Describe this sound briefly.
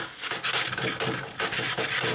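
Abrasive paper rubbed by hand over the steel frame of an antique Bulldog revolver in fast, short back-and-forth strokes, scouring off rust.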